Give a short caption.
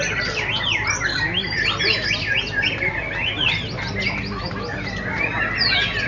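White-rumped shama singing a fast, varied run of chirps and whistles, overlapped by the songs of other caged songbirds.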